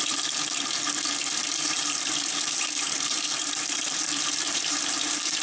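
Bathroom faucet running steadily into a sink, the stream splashing over hands being rubbed together beneath it.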